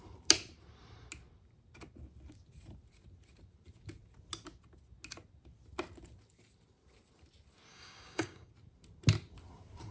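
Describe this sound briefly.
Scattered light clicks and clatters of hand tools and small parts being handled while a Traxxas Slash 4x4 RC truck is taken apart.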